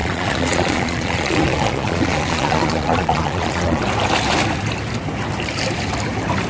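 Sea water washing steadily against and among rocks.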